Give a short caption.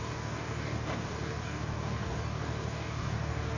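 Scrap car shell baler's hydraulic power unit running with a steady low drone as its grab arm works.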